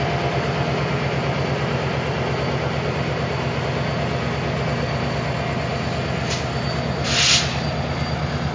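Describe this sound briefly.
Diesel locomotive pushing a commuter train away from a station stop.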